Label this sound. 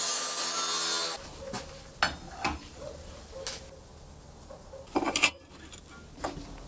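angle grinder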